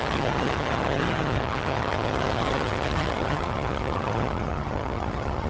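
Whitewater rapids rushing steadily around a kayak, with a low rumble of wind on the microphone that eases about halfway through.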